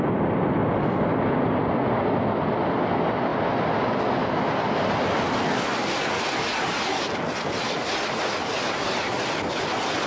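A Tohoku Shinkansen bullet train comes out of a tunnel and passes at high speed with a loud, steady rush of air and running noise. The sound is already loud as the train approaches inside the tunnel and grows brighter and hissier as it emerges and sweeps by. A quick run of sharp ticks from the wheels on the rails comes about seven and a half seconds in.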